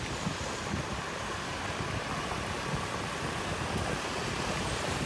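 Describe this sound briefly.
Wind buffeting the microphone of a moving motorbike, a steady noise with irregular low gusts, over the bike's own riding noise.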